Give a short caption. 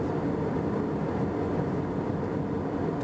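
Airbus A320 cabin noise heard from a window seat over the wing in flight: a steady jet engine and airflow drone with a faint hum of a few steady tones, unchanging throughout.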